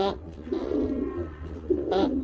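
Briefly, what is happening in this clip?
Pigeons cooing steadily.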